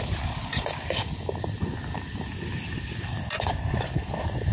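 Wooden spoon stirring chopped chilies and shallots frying in hot oil in a small metal pot, with a faint sizzle and a few sharp knocks of the spoon against the pot, the loudest about three seconds in.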